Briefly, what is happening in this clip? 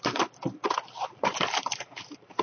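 A cardboard box of 2017 Panini Prestige football cards being opened by hand and its foil-wrapped card packs rustling and crinkling as they are pulled out and set down on a table, a rapid, irregular run of crackles and clicks.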